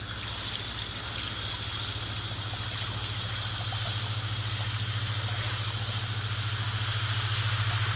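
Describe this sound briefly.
Water running steadily into a salon shampoo bowl as a child's hair is rinsed, with a steady low hum underneath.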